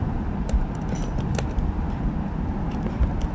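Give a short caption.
Computer keyboard being typed on: faint keystroke clicks at an uneven pace.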